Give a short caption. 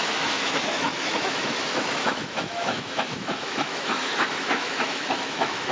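NSW C36 class 4-6-0 steam locomotive 3642 passing close under steam, with a loud hiss of steam and exhaust. Its train of carriages follows.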